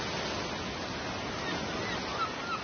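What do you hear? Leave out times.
Surf washing onto a sandy beach.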